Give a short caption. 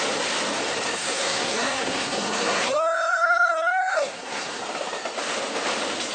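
Amtrak Auto Train cars rushing past at speed close by, a steady roar of wheels on rail with irregular clicks from the rail joints.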